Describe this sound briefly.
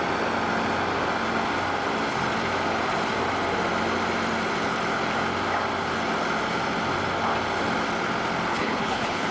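Engine of a wheeled hydraulic log-grapple loader running steadily as the machine drives and works its boom, the note shifting slightly from moment to moment.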